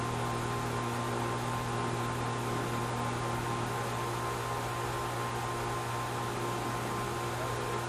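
A steady mechanical hum with several constant tones over an even rushing noise, from a running motor. It holds at the same level throughout.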